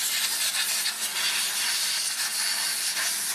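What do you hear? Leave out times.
Compressed-air blow gun giving a loud, steady hiss as it blows clean the LNG dispenser nozzle and the truck tank's LNG filling port.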